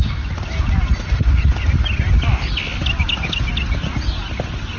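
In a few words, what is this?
horse hooves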